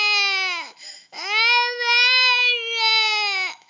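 A toddler crying in long, loud wails: one wail ends about a second in, followed by a quick gasp for breath and then a second long wail that drops in pitch as it trails off near the end.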